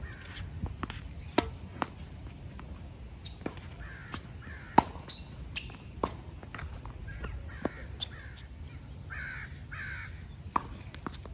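Tennis rally on a hard court: a sharp pop every one to three seconds as rackets strike the ball and it bounces. A crow caws in the background several times.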